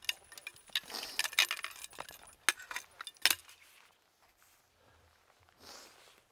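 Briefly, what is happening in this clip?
Metal-framed wakan snowshoes and their buckles and clips clinking and rattling as they are unclipped from a backpack and handled.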